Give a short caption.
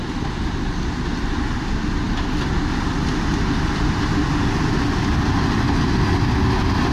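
Diesel locomotive hauling hopper wagons past on the track, engine running and wheels rolling, growing louder as it approaches.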